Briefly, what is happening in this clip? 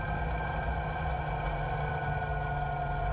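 Diamond T 980 truck's engine running steadily while the truck drives along, with a higher whine that drifts slowly in pitch.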